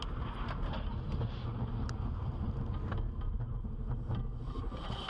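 Car driving at motorway speed, heard from inside the cabin: a steady low road and engine rumble with a few light clicks.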